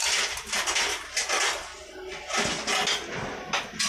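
Irregular metallic clinks, clanks and rattles of hoist chain and engine metal as a Colt Diesel truck engine hanging from a chain hoist is worked loose by hand.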